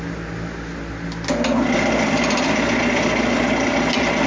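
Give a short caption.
Bowl gouge cutting a multi-wood glue-up spinning on a wood lathe. After a low hum.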